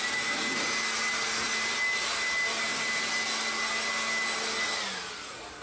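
Handheld electric vacuum running with a steady high motor whine, then switched off about five seconds in, its pitch falling as the motor spins down.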